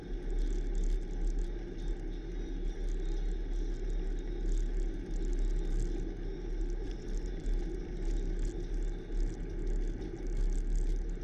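Wind buffeting a bike-mounted camera's microphone over the steady rumble and rattle of a bicycle's tyres rolling on a rough road shoulder.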